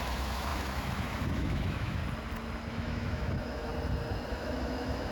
Soundscapes > Urban
A tram passing the recorder in a roundabout. The sound of the tram can along with sound of rain be heard. Recorded on a Samsung Galaxy A54 5G. The recording was made during a windy and rainy afternoon in Tampere.